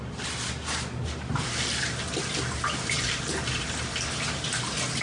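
Water running from a kitchen tap, a steady hiss starting about one and a half seconds in, with a few light clicks and one louder knock near the end.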